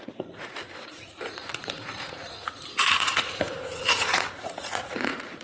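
Thin plastic bag holding lumps of charcoal crinkling and rustling as it is handled, with two loud crackles about 2.5 and 3.5 seconds in.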